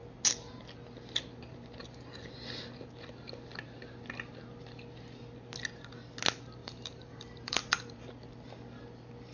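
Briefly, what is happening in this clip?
Dungeness crab shells being picked apart by hand and sucked on while eating: scattered sharp cracks and clicks of shell, with chewing. A faint steady hum lies underneath.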